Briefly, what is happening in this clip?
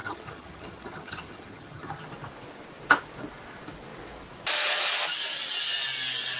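A few sharp knocks and light clicks as a clamped square steel tube is handled and marked on a wooden bench.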